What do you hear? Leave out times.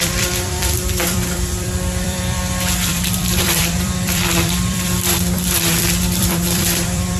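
Hart 40V cordless string trimmer running steadily with an electric-motor hum, with occasional sharp snaps as it cuts. The motor's pitch dips briefly at each snap.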